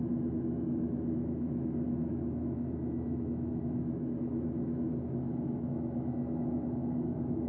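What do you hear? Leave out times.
Steady cabin noise of a Boeing 737-800 in flight: an even drone of engines and airflow with a low, unchanging hum.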